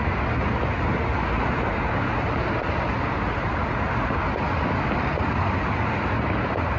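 Steady traffic and wind noise, with a few faint, sharp pops from distant fireworks spread through it.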